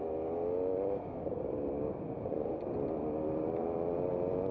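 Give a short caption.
Off-road trail motorcycle engine running under the rider as the bike travels along a dirt track.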